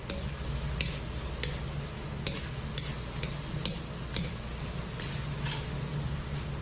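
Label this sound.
ladle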